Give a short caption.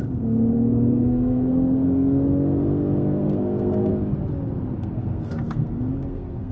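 BMW X5 G05 engine heard from inside the cabin, accelerating hard in manual mode. The engine note climbs in pitch and drops back several times as the gearbox shifts up through the gears.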